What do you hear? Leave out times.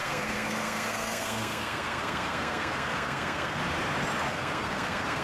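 Steady street-traffic noise as a 1950s former Vestische articulated tram runs by on street track.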